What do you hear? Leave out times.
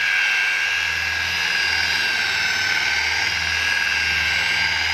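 Handheld electric rotary car polisher running steadily with its buffing pad pressed on the car's painted hood, a high motor whine over a wavering low hum, during a rough cutting pass to take out light scratches.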